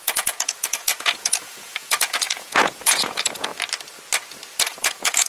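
Pallet boards and wooden blocks knocking and clattering together as they are handled and pulled apart on a workbench. The knocks come as a quick, irregular run of sharp wooden hits, with a longer scraping rustle a little past halfway.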